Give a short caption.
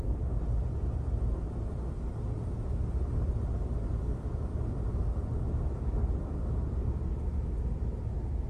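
Steady low rumbling background noise.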